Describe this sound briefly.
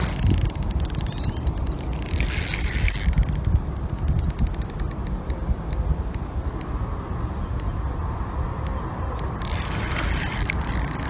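Fishing reel's clutch (drag) ratcheting as a hooked carp pulls line.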